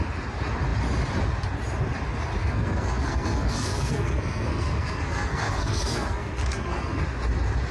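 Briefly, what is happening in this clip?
Double-stack intermodal well cars of a BNSF freight train rolling past as the train gets under way, a steady low rumble of wheels on rail.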